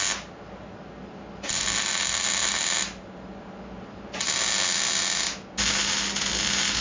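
Electric welding arc crackling in four bursts with short pauses between them, the last burst the longest: a seam being stitch-welded in car body sheet steel.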